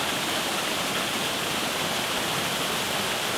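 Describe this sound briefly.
A small waterfall pouring steadily over a rock ledge into a pool: an even, unbroken rush of splashing water.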